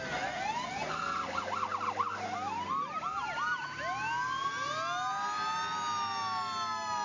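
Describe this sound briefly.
Several fire truck sirens wailing at once, each rising and falling in pitch and overlapping one another.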